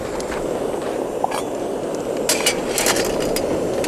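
Pasta boiling and bubbling in a stainless steel canteen cup on a gas canister stove as it is stirred with a spoon. There is a steady bubbling noise throughout, with a few light clicks of the spoon against the cup near the end.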